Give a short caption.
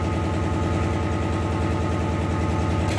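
Lister FR series diesel engine of a standby generator set running, freshly started after years sitting unused.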